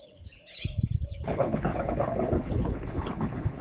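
Birds chirping and a dove cooing in a quiet outdoor setting, cut off abruptly about one and a half seconds in by a steady, louder outdoor noise with a low rumble, like a busy street.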